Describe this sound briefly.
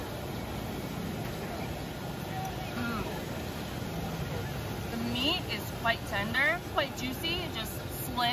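Busy street ambience: a steady rumble of traffic with scattered voices of passers-by talking in the background.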